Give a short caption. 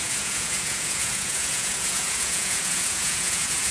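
Cotton waste cleaning machine running steadily: an even rushing hiss with a low hum beneath it.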